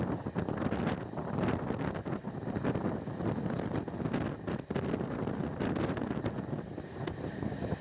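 Wind rushing and buffeting over a microphone held out of a moving passenger train's coach, over the steady running noise of the train at speed.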